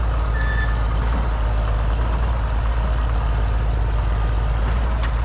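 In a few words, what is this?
bulldozer engine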